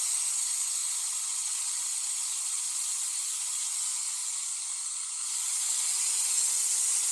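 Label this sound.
electric drill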